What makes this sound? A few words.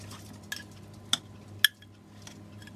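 food mixing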